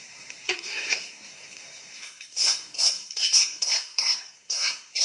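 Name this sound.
frying pan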